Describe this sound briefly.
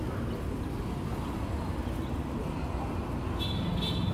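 Steady city street noise: passing cars and general traffic rumble.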